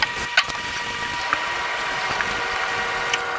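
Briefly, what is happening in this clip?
Ironing by hand: a steam iron sliding over cotton fabric on a padded ironing board, the cloth rustling as it is smoothed, with several sharp knocks and clicks as the iron is set down and moved.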